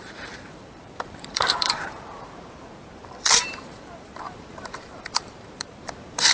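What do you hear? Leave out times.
Shotgun firing at flying ducks: a few sharp reports in the first part.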